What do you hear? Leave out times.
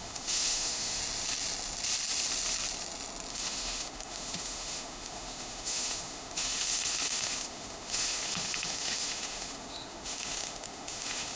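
Slice of bologna sizzling as it fries on the bare heat spreader of an Intel Celeron 1.8 GHz Willamette CPU running without a heatsink, the CPU hot enough to fry meat.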